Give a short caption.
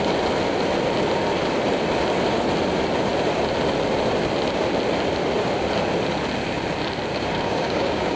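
Buell 1125R's V-twin engine running at road speed, mixed with steady wind and road rush on the microphone.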